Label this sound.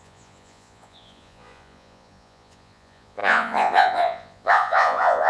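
dog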